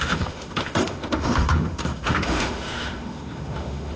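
Irregular light knocks and clatters of clutter being bumped and handled, thickest in the first couple of seconds and then dying down.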